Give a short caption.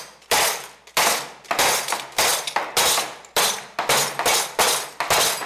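Glass being smashed over and over.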